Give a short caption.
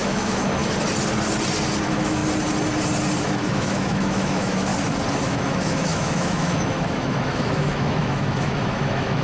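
Electric train running along the track: a steady rumble of wheels on rails.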